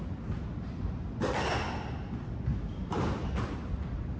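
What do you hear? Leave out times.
Squash rally.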